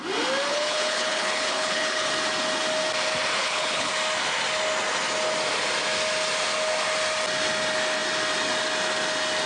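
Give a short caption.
Electric blower switched on.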